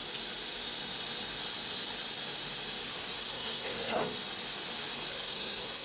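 Steady hiss of chicken curry cooking in an open aluminium pressure cooker over a gas burner, with one short knock about four seconds in.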